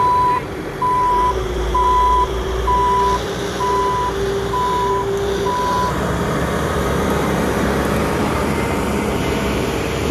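Bobcat T870 compact track loader's backup alarm beeping seven times, about once a second, then stopping about six seconds in, over the steady running of its diesel engine.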